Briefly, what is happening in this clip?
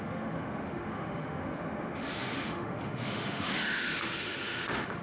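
A door rattling as it slides.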